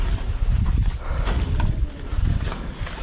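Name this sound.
wind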